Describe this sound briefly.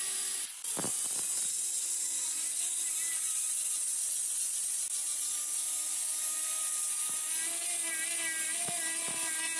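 Handheld electric stone cutter with a diamond blade cutting through a wet granite slab.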